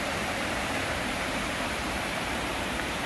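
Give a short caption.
Stream water spilling over a low concrete weir: a steady rush of falling water that doesn't let up.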